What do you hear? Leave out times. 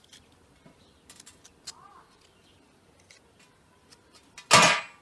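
A knife and pepper pieces tapping and clicking on a stainless steel tray while hot red peppers are cut open and seeded.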